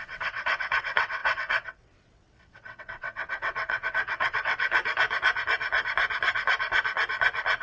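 Small file rasping back and forth on the edge of a plastic enclosure in quick, even strokes, cutting a channel for a cable to pass through. The filing stops briefly about two seconds in, then starts again.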